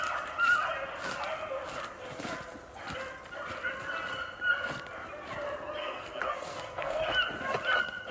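A pack of young beagles baying as they run a rabbit, several voices overlapping and going on without a break.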